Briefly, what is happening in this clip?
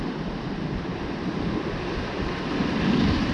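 Ocean surf washing against a coastal rock ledge, with wind noise on the microphone.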